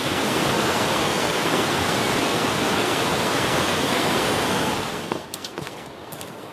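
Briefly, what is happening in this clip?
Steady rushing noise of running water, cut into sections.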